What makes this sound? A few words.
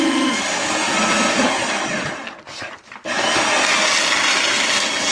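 paper shredder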